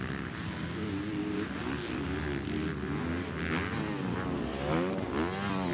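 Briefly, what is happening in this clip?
Honda four-stroke motocross bike engine racing on a dirt track, revving hard and shifting so that its pitch rises and falls again and again. Another bike's engine is heard alongside it.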